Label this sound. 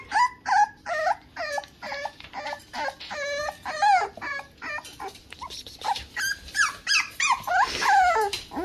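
puppy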